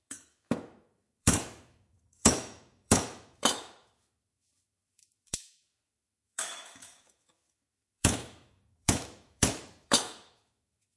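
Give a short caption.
Hammer blows on brass scrap fittings, each a sharp metal strike that rings briefly.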